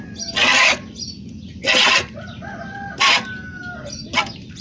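Squirts of milk from hand milking a cow hissing into a steel pail, about four short spurts at an even pace of roughly one every second and a quarter. Birds call faintly between the spurts.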